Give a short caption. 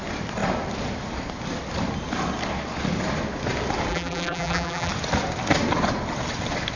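Hoofbeats of an Oldenburg horse trotting on the lunge over sand arena footing, a steady run of soft hoof falls with a few sharper clicks.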